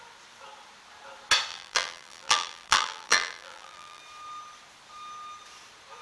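Five sharp metal-on-metal hammer blows in quick succession, a little under two a second, each ringing briefly, on the 4Runner's rear brake rotor and hub as the old rotor is knocked loose. A faint high tone comes and goes in the second half.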